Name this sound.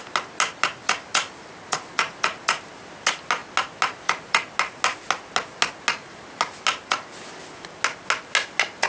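knife tapping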